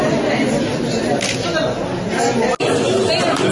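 Indistinct chatter of many people talking at once in a large room. It breaks off briefly about three-quarters of the way through, and a few sharp clicks follow.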